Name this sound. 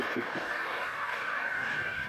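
RC truck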